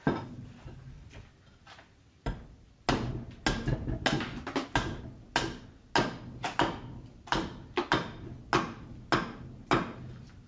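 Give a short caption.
Carving axe chopping into a block of green, still-wet black walnut set on a wooden chopping stump.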